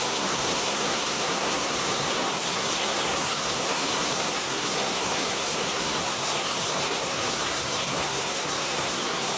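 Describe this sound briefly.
Steady rainfall: an even hiss with a few faint scattered drop ticks.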